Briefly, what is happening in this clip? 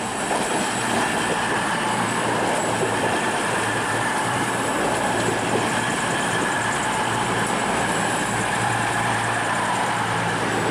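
CrossCountry Voyager diesel-electric multiple unit running into the platform close by: its underfloor diesel engines and wheels on the rails make a steady, loud noise.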